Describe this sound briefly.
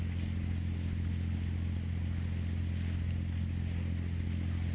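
Motorboat engine running with a steady low drone and even overtones.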